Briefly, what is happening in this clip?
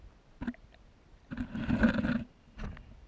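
Underwater sound picked up by a camera in its housing.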